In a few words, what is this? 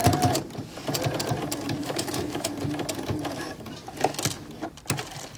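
sewing machine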